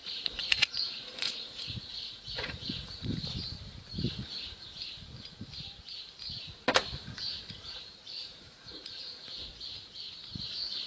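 Hands working on clutch-cable fittings: a few sharp metallic clicks, the loudest about half a second in and again about six and a half seconds in, with soft handling rustle between them. A steady high pulsing chirp runs underneath.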